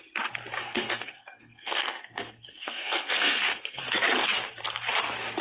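Crunchy shaved ice coated in matcha powder being bitten and chewed close to a lapel microphone: a few sharp crunches in the first half, then denser, longer crunching.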